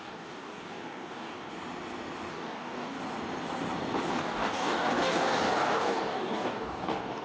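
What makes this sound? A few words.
train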